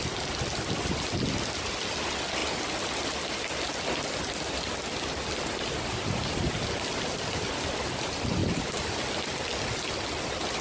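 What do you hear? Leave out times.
Heavy rain falling steadily on paving and a shelter roof, with runoff pouring off the roof edge and splashing onto the ground. A few short low thumps break through now and then.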